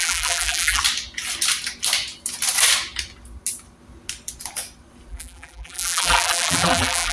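Plastic package of sliced provolone crinkling and crackling in irregular bursts as it is pulled and twisted to get it open. Near the end there is a louder stretch of crackling with a sharp snap.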